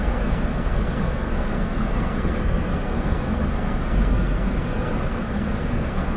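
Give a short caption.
Car engine idling steadily at a standstill, heard as an even low rumble, with a faint steady high-pitched whine above it.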